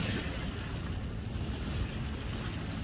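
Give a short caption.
River water splashing against a boat's hull.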